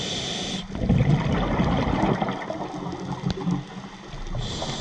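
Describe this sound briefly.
Scuba diver breathing through a regulator underwater: a short hiss on each inhale.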